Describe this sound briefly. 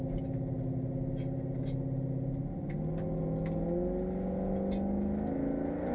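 1972 Chevelle's engine heard from inside the cabin.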